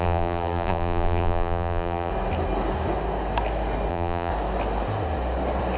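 Electric pressure washer running, its pump motor humming steadily while the jet sprays water onto a motorcycle. The low hum shifts in level a few times as the spray is aimed around.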